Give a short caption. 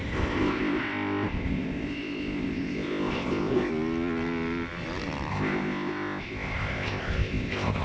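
Dirt bike engine at close range from the rider's own bike, revving up and dropping off again and again as it accelerates and backs off through the track's sections.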